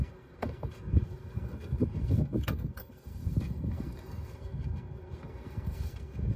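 Close handling noise of gloved hands and a wrench working a hose fitting in a cramped engine bay: rubbing and rustling with scattered sharp clicks and knocks of metal, while a compressor coolant line is connected.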